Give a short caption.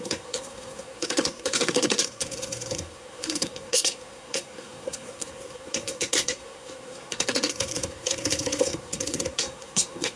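Chef's knife rapidly chopping and mincing garlic cloves on a cutting board.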